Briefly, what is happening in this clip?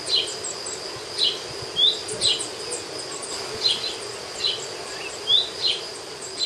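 Small birds chirping.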